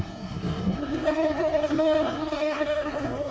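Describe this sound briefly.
Large RC speedboat's twin brushless electric motors whining at speed, with water and wind noise beneath.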